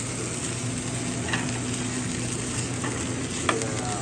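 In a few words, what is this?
frying pan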